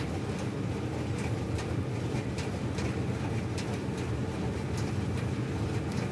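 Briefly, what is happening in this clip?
A steady low hum.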